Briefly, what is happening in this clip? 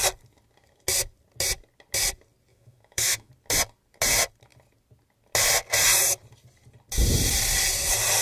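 Spray bottle misting water onto a model skull sitting on the microphone: about a dozen short sprays.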